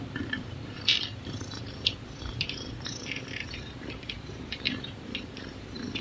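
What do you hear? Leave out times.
A mother cat, just after giving birth, purring faintly and steadily while being stroked, with scattered soft clicks and rustles throughout.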